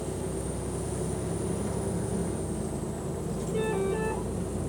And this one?
Sound effects > Vehicles
AmbienceTransportation Bus stop alert Mexico city no voices NMRV FCS2
mexico bus alert arriving sign
stop, alert, Bus